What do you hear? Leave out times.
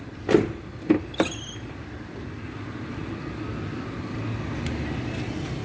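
Volkswagen Polo's front passenger door being opened.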